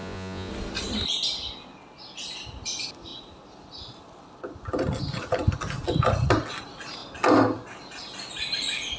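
Screwdriver working the rusted screws of a Panasonic NA-F852B washing machine's plastic control panel: scattered scrapes and clicks, with one sharp click near the end. Birds chirp now and then in the background.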